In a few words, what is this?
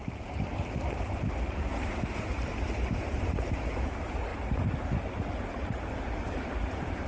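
stream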